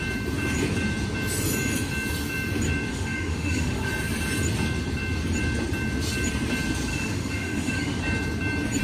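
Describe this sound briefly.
Double-stack intermodal train's container-laden well cars rolling past, a steady heavy rumble of steel wheels on rail, with a thin steady high ring over it.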